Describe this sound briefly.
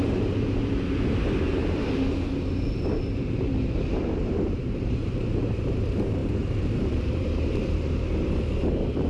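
Yamaha MX 125 motorcycle engine running steadily at cruising speed, its low hum shifting slightly in pitch a few times, under continuous wind noise on the microphone.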